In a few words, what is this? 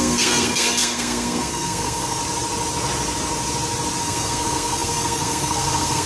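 car lift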